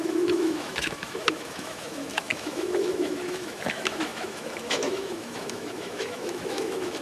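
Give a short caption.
Domestic pigeons cooing.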